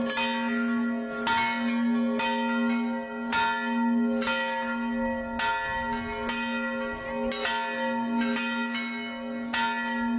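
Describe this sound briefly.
Church bells ringing a peal.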